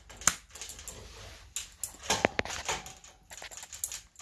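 Small 5 V relay modules clicking one after another, roughly a second apart, as the Arduino starter tree switches its lights through the countdown.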